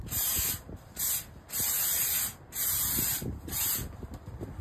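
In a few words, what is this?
spray foam gun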